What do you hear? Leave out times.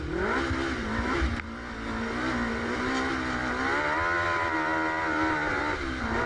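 Dune buggy engine running under load, its pitch rising and falling again and again as the throttle is worked, with a strong low wind rumble on the microphone.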